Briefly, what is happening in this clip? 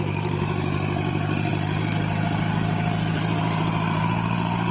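Engine of a modified 4x4 off-roader working under load as it climbs a muddy, rutted hill trail.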